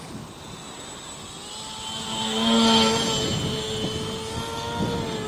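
Propeller motor of a small radio-controlled Depron foam flying wing, a steady whine of several tones that grows louder to a peak about two and a half seconds in and then fades as the model passes.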